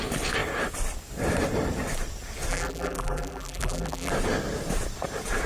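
Footsteps of a person walking on a dirt road, about two steps a second.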